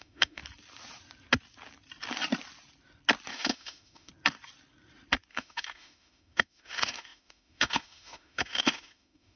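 A hoe chopping into stony soil to dig out a bamboo shoot: a dozen or more sharp strikes at an uneven pace, roughly one to two a second, with a longer scrape about two seconds in.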